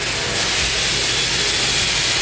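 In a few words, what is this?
air hiss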